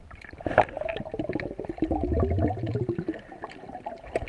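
Muffled underwater gurgling and bubbling heard by a submerged camera. There is a sharp knock a little under a second in, then dense crackling with a low rumble around two to three seconds.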